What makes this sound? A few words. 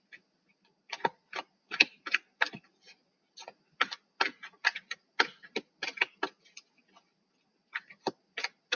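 tapping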